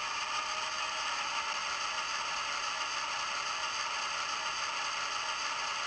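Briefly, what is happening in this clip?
ESU LokSound sound decoder in a Hornby OO gauge Class 60 model locomotive playing a diesel engine running sound through its small 23 mm speaker. The sound is steady, and the locomotive is standing still.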